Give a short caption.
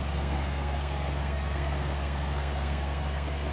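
Large sawmill bandsaw running and cutting through a big trembesi (rain tree) slab: a steady low machine hum under a continuous even hiss from the blade in the wood.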